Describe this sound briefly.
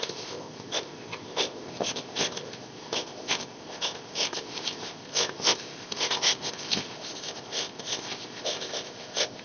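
Pencil scratching on drawing paper in quick, irregular sketching strokes, with a longer, denser run of strokes late on.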